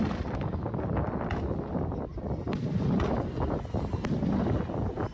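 Aerial fireworks shells bursting: about four sharp bangs spaced a second or more apart, over a continuous low rumble, with wind on the microphone.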